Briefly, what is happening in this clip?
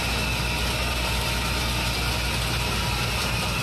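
Tractor-driven Nataraj thresher threshing mung beans: the tractor engine and the machine's spinning drum and fan run in a steady, unbroken drone.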